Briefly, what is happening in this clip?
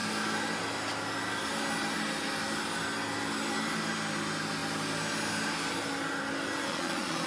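Hoover Turbopower U2196 upright vacuum cleaner switched on, running steadily with its beater brush agitating the carpet.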